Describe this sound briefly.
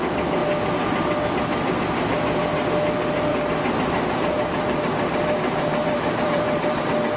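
Pull-up diaper making machine running at production speed, about 403 pieces a minute: a steady, fast, dense mechanical rattle with a constant whine running through it.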